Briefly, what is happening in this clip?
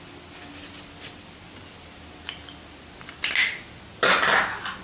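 A highlighter and a paper chart being handled: faint felt-tip strokes on paper.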